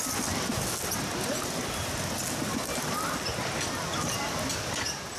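Pedal go-kart rolling over dry dirt and dead leaves, its tyres crunching with many small irregular clicks and crackles.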